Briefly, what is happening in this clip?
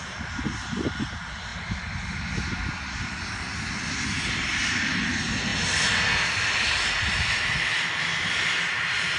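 Light business jet's rear-mounted turbofan engines running as it rolls along the runway.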